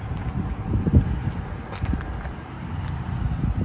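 Wind on the microphone: an uneven low rumble with a few faint ticks.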